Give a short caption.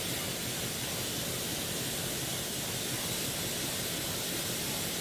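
ALCO S4 and S7 diesel switcher locomotives idling, a steady low engine rumble.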